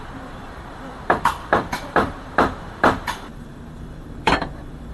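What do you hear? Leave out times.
Kitchen work: scattered sharp knocks and clinks of utensils and cookware, a few of them ringing briefly.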